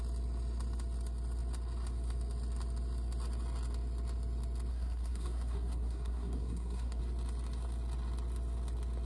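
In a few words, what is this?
welding arc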